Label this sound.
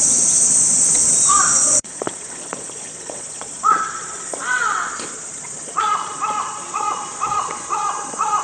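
cicadas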